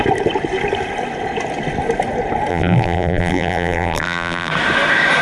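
Waterpark water sloshing and trickling, with one short louder splash a little past the middle.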